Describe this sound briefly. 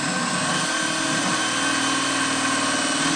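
Makita 18V cordless drill running.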